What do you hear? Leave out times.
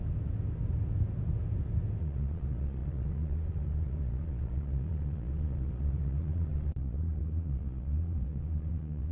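Steady low road and engine rumble heard inside a car's cabin while driving at highway speed.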